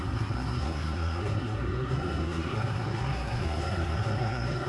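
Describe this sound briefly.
Electric RC model helicopter on T-Rex 600 mechanics with a 600M motor, flying low: a steady high whine from the motor and drivetrain over the low rumble of the rotor blades.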